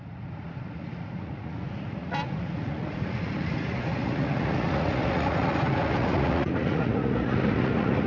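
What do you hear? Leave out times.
Train passing close by: a dense rumble of locomotive and wheels on rails builds up and peaks mid-way.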